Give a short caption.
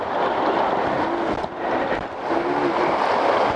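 Mountain stream rushing steadily, with a trail motorcycle's engine revving up and down faintly over the water.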